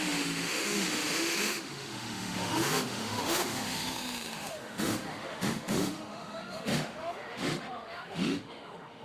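Mud-drag truck engine at full throttle, its pitch wavering, dropping away suddenly about a second in; spectators' voices talking fill the rest.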